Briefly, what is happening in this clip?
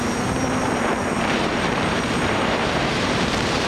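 Armattan Rev2 Tilt quadcopter's Tiger MT2216 motors and 9x5 propellers heard through the onboard camera: a steady motor hum under heavy wind noise.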